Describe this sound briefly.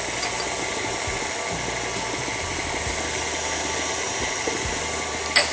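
KitchenAid Artisan stand mixer running steadily, its flat beater working crumbly cookie dough in a stainless steel bowl until it comes together.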